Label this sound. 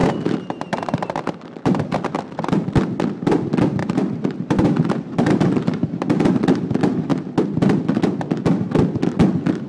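fireworks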